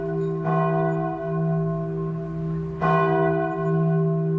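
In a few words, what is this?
church bell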